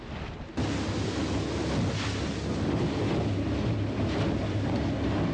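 Boat under way: a Honda outboard motor's steady drone, with wind buffeting the microphone and water rushing past the hull. It jumps suddenly louder about half a second in and stays loud and steady.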